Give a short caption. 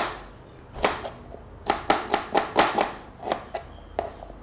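Kitchen knife slicing an onion finely on a plastic cutting board.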